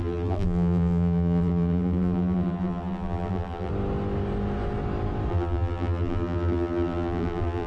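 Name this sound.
car engine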